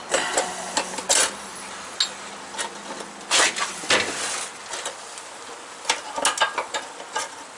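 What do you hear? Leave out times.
Scattered light clicks and metal taps, about a dozen at irregular intervals, from a brake hard line being bent into a 90-degree bend and fitted into place.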